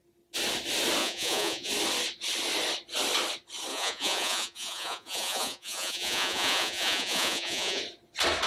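Cloth rag wiping a painted wall in quick back-and-forth strokes, about two a second, cleaning off dust and cobwebs so the wallpaper will stick. Near the end come two louder knocks.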